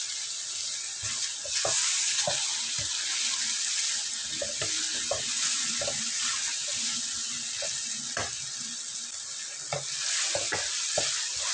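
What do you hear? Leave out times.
Wooden spoon stirring an onion-tomato masala frying in oil in a metal wok.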